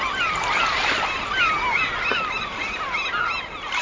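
A flock of seagulls calling: many short, overlapping cries throughout, over a faint wash of ocean waves.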